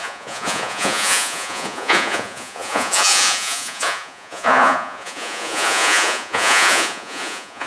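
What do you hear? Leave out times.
A cardboard box being opened by hand: flaps scraping and sliding, with white foam packing inserts rubbing and being lifted out.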